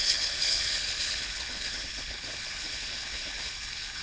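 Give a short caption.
Sea water washing and fizzing against shoreline rocks, heard muffled with a steady hiss, as through an action camera's waterproof housing.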